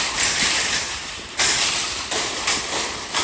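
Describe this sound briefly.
Wild hogs running about inside a corral trap.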